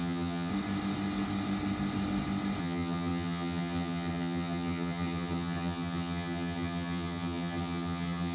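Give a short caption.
Carrier 38QCA065 outdoor condensing unit, about 30 years old, running steadily with its compressor and condenser fan on: a constant low hum.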